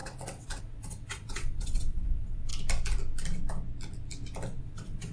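Typing on a computer keyboard: a quick, irregular run of key clicks as a web address is typed, over a faint steady low hum.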